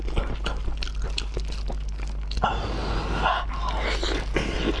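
Close-up eating sounds of braised pork trotter being bitten and chewed: wet smacking and sharp lip and tongue clicks, with a denser, wetter stretch about halfway through. A steady low hum sits underneath.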